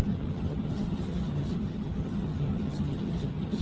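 Steady low background hum of the room, with a few faint short ticks.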